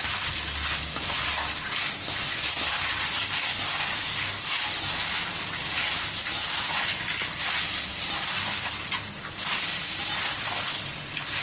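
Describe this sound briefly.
Gloved hands squeezing and kneading orange flesh in a stainless steel bowl: wet squelching and the crinkle of thin plastic gloves, an uneven crackly sound that swells and eases with each squeeze.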